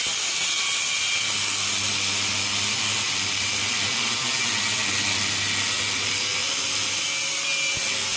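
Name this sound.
angle grinder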